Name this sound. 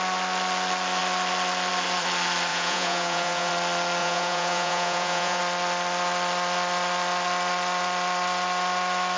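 motorcycle engine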